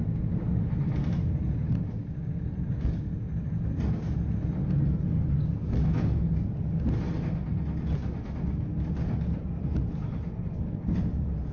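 Babbacombe Cliff Railway's cable-hauled funicular car moving along its rails: a steady low rumble with scattered creaks and clicks from the running car.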